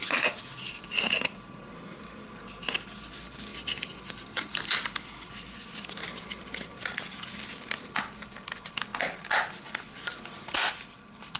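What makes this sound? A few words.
phone handset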